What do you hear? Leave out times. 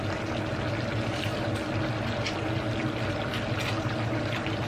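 Eating sounds from a person eating crab with her hands.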